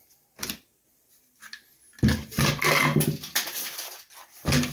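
A hard plastic pump sprayer and other tool-table items being handled and set down on a table: a short knock about half a second in, then a louder cluster of knocks and handling noise from about two seconds in, and another short knock near the end.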